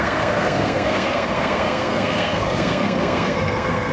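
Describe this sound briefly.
Trains running through a station.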